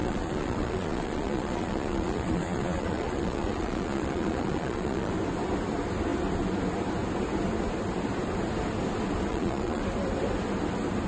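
Fast-flowing water of an underground cave stream rushing over rocks: a loud, steady rush with no breaks.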